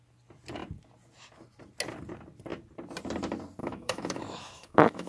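Icicles hanging from a roof edge being grabbed and knocked by hand: a run of knocks, scrapes and cracks of ice, with the two sharpest cracks near the end.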